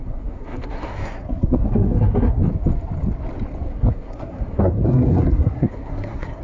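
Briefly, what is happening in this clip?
Zero FX electric dirt bike ridden slowly over a bumpy, rocky gravel road: wind noise on the microphone over a steady low rumble of the tyres, with irregular knocks and jolts as the bike goes over stones.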